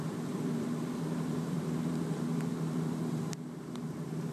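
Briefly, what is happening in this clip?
Propeller aircraft's engines running steadily, heard inside the cabin.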